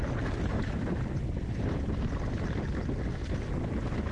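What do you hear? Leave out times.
Steady wind buffeting on the microphone of a camera mounted on a mountain bike riding fast down a dirt trail, mixed with the rumble of the tyres on the dirt.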